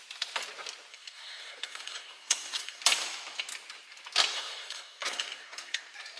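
Plastic dashboard of an Opel Kadett GSI being pulled and wrestled loose by hand: irregular scraping, creaking and rattling, with several louder scrapes and knocks.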